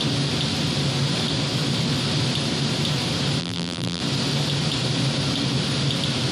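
Inspector Alert Geiger counter clicking irregularly, about two to three clicks a second, as it reads around 150 to 160 counts per minute at an HVAC air filter. Under the clicks runs a steady rushing noise with a low hum.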